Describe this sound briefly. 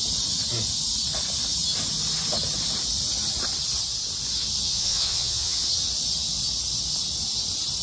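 Steady, high-pitched chorus of insects trilling without a break.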